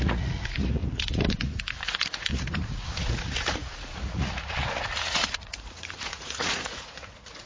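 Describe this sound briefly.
Handling noise as someone climbs into a car with bags: rustling, clicks and knocks.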